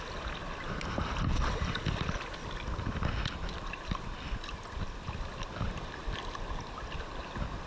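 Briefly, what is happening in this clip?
Shallow surf water sloshing and lapping around a wading angler, with small clicks and handling noise.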